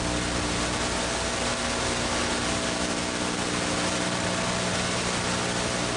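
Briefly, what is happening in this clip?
Steady hiss with a constant low electrical hum and its overtones: background noise of an old recording, with no programme sound on it.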